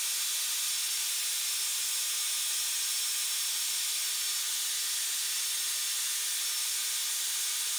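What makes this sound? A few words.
band saw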